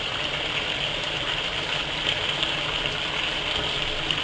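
Tomato sauce simmering in a frying pan on the hob, a steady hiss.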